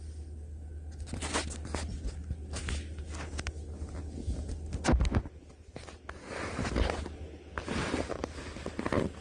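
Cats play-fighting: scuffling and rustling with scattered knocks, the loudest a sharp knock about four and a half seconds in and another about two seconds later, over a steady low hum.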